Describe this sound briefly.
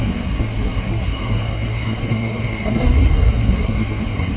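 Train of VTG open box wagons rolling past on the rails, a steady running hum from the wheels.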